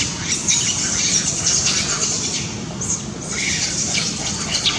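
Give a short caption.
Macaques screaming while chasing and fighting.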